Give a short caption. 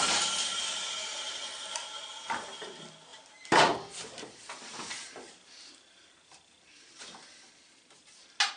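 Table saw ripping a pine 2x8 lengthwise.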